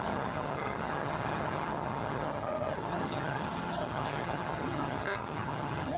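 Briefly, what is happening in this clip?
Steady noise of road traffic passing.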